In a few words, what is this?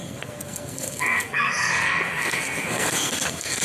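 rooster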